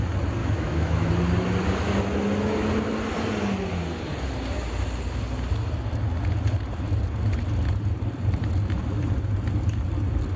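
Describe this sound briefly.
Steady wind rumble on the microphone of a camera riding on a moving road bike, with road and tyre noise.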